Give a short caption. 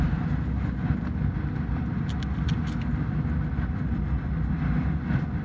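Dwarf hamster nibbling a cabbage leaf: faint crisp crunching clicks over a steady low rumble.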